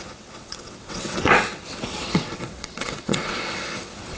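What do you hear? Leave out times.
Small clicks and taps of model railway track being handled and pressed down onto foam track bed.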